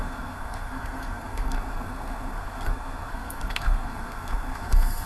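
Small irregular ticks and clicks of a stylus on a tablet as a word is handwritten, over a steady low hum.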